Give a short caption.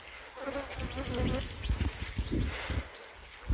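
A flying insect buzzing briefly close by, wavering in pitch, with soft footsteps and brush rustling now and then.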